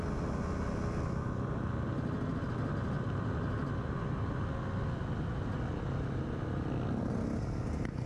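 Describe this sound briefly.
KTM 150 EXC two-stroke enduro engine heard from the bike itself while riding a dirt track, its revs rising and falling several times through throttle and gear changes.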